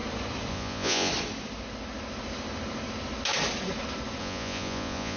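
Makita DTW700 18V cordless impact wrench fired in two short bursts on bolts of an excavator's steel engine cover, the first about a second in and the second two and a half seconds later. A steady low hum runs underneath.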